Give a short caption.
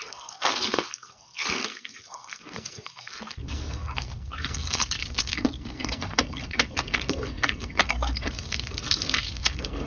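Close-miked eating of chicken: crunching bites and chewing.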